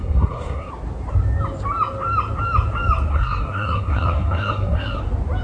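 A bird calling a fast series of short, repeated notes, about four a second, that starts about half a second in and stops just before the end.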